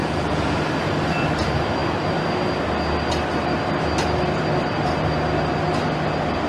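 Renfe Talgo passenger coaches rolling slowly along the platform: a steady rumble and hum with a thin high whine, and a few sharp clicks from the wheels and running gear.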